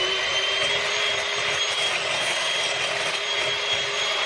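Electric hand mixer running steadily at speed, its beaters whirring through pancake batter in a bowl, with a steady high motor whine.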